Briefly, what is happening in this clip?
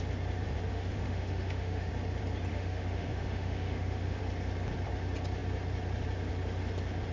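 An engine idling steadily.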